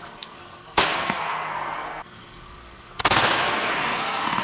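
Taurus PT-92 pistol firing a 9mm +P+ round, a sharp shot about a second in that rings off into the distance. A second loud blast follows about three seconds in, with a long, rough, wavering tail.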